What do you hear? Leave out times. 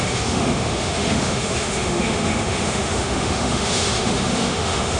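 Honeybee colony buzzing as a steady hum around its exposed combs.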